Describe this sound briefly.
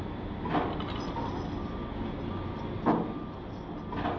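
Cargo crane hoisting a spreader load of newsprint paper reels.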